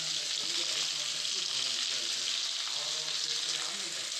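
Chopped vegetables for sambar sizzling steadily in hot oil in a kadai, with chili powder and sambar powder just added on top.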